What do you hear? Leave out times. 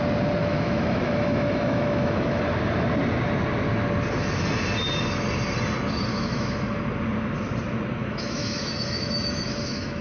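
WAP-5 electric locomotive and passenger coaches of an express train rolling slowly past as the train brakes into the station. The sound gets louder as the locomotive draws level, with a steady hum and high wheel and brake squeals that come and go several times.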